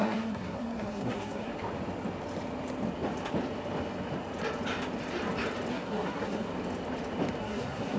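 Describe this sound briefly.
Running noise heard from inside a guided trolleybus as it travels under electric power through a tram tunnel: a steady rumble with irregular knocks and rattles.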